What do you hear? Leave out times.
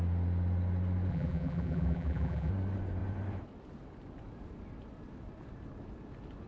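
Kawasaki ZX-10R's inline-four engine running at steady low revs, held back for engine break-in, a constant drone over wind rush.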